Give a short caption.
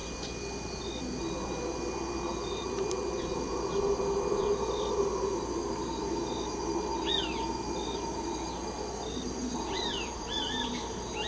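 Distant red howler monkeys roaring in a low drone that swells and fades in long waves. Birds call in clusters of short falling chirps over it, and insects trill steadily.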